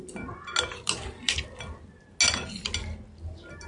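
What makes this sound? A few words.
spoon, rooster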